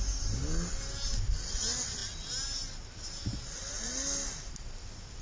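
Snowmobile engines revving in a series of short throttle blips, each rising and falling in pitch, over a steady rushing noise.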